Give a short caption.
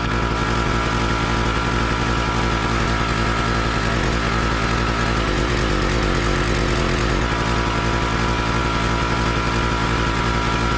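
Small gasoline engine of a CountryLine 32-ton hydraulic log splitter running steadily, its note shifting a few times as the ram is worked to split logs.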